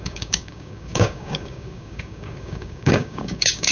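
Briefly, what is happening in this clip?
A large cardboard box being cut and opened.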